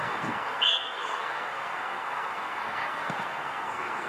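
A single short, shrill whistle blast about a second in, typical of a referee's whistle, over a steady outdoor hiss.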